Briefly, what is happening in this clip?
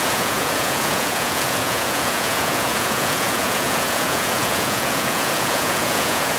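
Large waterfall: a loud, steady rush of falling water that does not change.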